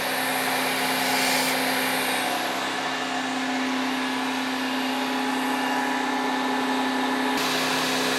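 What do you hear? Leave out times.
Milling machine slowly feeding a high-speed steel T-slot end mill through a cast-iron table, cutting dry with an air blast on the cutter: a steady machine-and-cutting noise with hiss.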